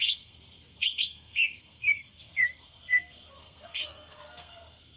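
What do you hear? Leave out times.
Caged greater green leafbird (cucak ijo) singing.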